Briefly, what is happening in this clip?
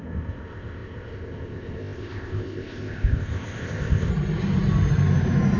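De Havilland Canada Dash 8 twin-turboprop airliner on landing approach, gear down, passing low overhead: the engine and propeller drone builds to a peak with a falling whine as it goes over.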